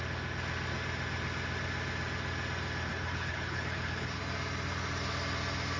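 Freshly rebuilt Ford 5.4L three-valve V8 idling steadily, very quiet, on its first run after the rebuild.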